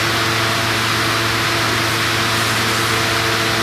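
Steady room tone: an even hiss with a low, constant hum underneath.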